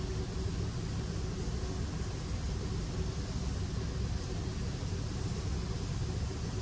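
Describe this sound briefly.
Continuous hiss of a compressed-air spray gun laying paint, over the steady low rumble and hum of the spray booth's ventilation.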